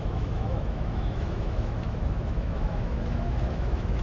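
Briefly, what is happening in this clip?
Steady low rumble of street noise with voices talking in the background.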